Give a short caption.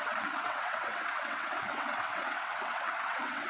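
Stream water rushing and splashing steadily over rocks in a small cascade.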